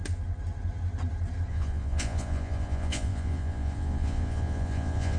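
Diesel locomotive approaching along the track, its engine a steady low rumble that grows louder as it draws near. Three sharp pops in the first few seconds as balloons on the rail burst under its wheels.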